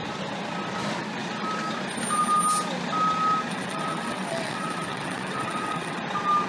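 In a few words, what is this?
fire engine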